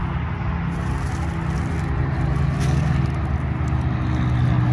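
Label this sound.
road traffic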